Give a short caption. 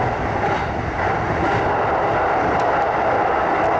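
JR East E233-5000 series electric commuter train running at speed, heard from inside the leading car: steady rolling noise of wheels on rail with scattered clicks from the track.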